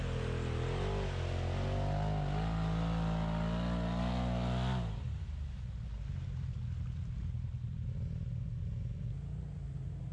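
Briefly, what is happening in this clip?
Side-by-side UTV engine running on the trail, revving up and down with the throttle.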